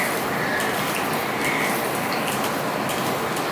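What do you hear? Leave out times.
Hand-eating sounds.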